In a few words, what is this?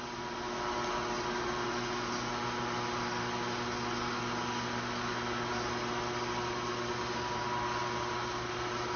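fan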